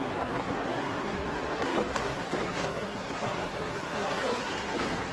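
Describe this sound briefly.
Mountain creek rushing over rocks, a steady rush of water with many small splashes and gurgles.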